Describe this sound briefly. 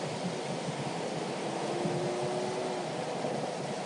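Steady wind rushing over the microphone, with tyre and road rumble, from a fast downhill ride at around 26 mph.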